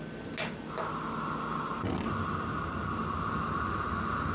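Gas stove burner being lit under a frying pan: a few sharp clicks, then a steady hiss of the gas burner starting about half a second in, with a dull thump about a second later.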